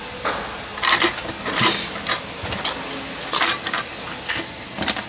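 A scatter of light, irregular clicks and small clatters, about eight of them over a few seconds, the loudest near the middle, over low room noise.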